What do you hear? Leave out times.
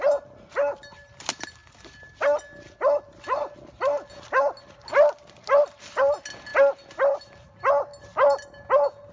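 A beagle baying while it runs a rabbit's scent trail.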